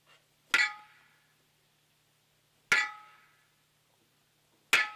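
Sledgehammer striking the top of a metal post in the ground: three ringing clangs about two seconds apart, each dying away quickly.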